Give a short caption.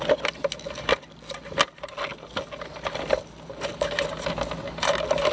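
Irregular clicks and knocks of hard plastic as a fuel pump module assembly is handled and worked over with a small flathead screwdriver.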